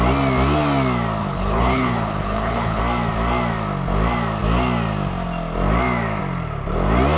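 KTM Duke 125 (2021 BS6) single-cylinder engine revved in repeated short throttle blips, about one a second, each one rising and falling in pitch, heard close to its underbelly silencer.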